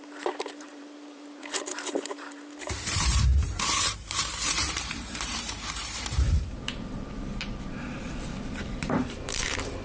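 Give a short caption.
Handling noises of polystyrene foam model-boat parts on a workbench: scattered light clicks and taps over a faint steady hum.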